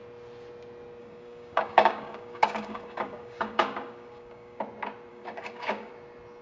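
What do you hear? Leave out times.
Metal and plastic clicks and knocks as the spool gun's connector is worked into the welder's front socket and drive housing.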